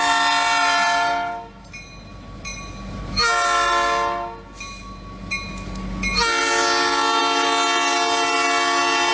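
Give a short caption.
Diesel locomotive horn blowing the grade-crossing signal, long, long, short, long, over the low rumble of the engine and a ringing crossing bell. After the last blast the locomotive passes and the tank cars roll by with a steady rumble and wheel clicks.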